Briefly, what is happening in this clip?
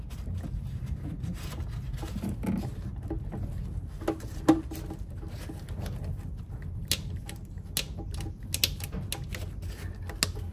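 Small hand tools clicking and tapping against metal engine parts while T20 Torx screws are undone.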